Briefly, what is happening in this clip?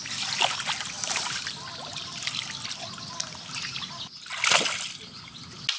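Water sloshing and splashing in short edited bits.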